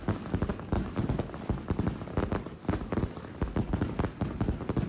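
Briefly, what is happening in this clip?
Jorge JW4011 and Tropic TB251 consumer firework cakes fired as a salute fan.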